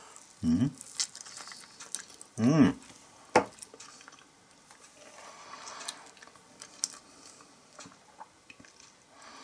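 Knife and fork working through chunks of canned stewed pork on a plate: soft squishing and faint scrapes, with one sharp click of metal on the plate about three seconds in. A man makes two short murmured sounds, about a half and two and a half seconds in.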